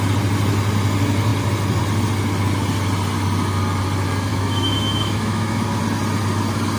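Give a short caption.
Hino truck's diesel engine pulling steadily up a climb, a constant low drone that does not rise or fall.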